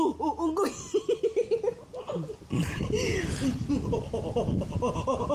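Someone laughing heartily, a run of quick repeated ha-ha pulses that loosen into breathier laughs later on.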